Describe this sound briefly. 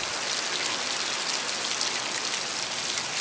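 Heavy rain falling steadily, a dense even hiss of drops on the ground and surfaces.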